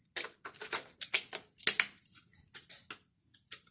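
A battery being slotted into a Nikon D7000's battery compartment and the plastic battery door snapped shut: a run of sharp plastic clicks and knocks, the two loudest near the middle.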